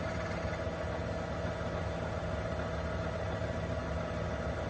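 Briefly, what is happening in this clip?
John Deere tractor engine idling steadily, a constant low hum with no change in speed.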